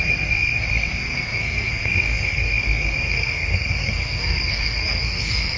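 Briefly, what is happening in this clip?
Insects trilling steadily and high-pitched over a low steady rumble, with a few sharp clicks.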